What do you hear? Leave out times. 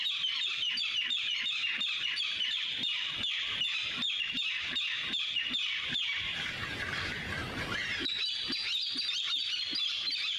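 Recorded barred rail call used as a trapping lure.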